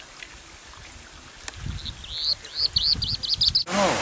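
A small bird singing a run of quick, high, arched notes that come faster and faster, starting about two seconds in, over an intermittent low rumble.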